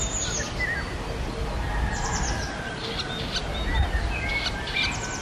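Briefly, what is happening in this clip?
Songbirds chirping and singing throughout.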